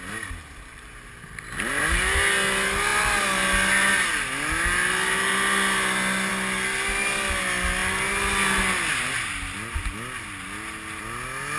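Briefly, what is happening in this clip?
Yamaha Nytro snowmobile's four-stroke three-cylinder engine revving hard under load in deep powder, its pitch rising and falling with the throttle.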